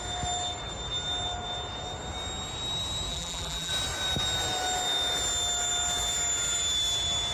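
64mm electric ducted fan of a small foam-and-cardboard RC jet whining in flight. The pitch lifts slightly past the middle and eases back near the end. A single sharp click is heard about halfway through.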